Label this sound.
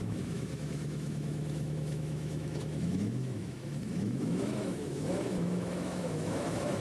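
boat engine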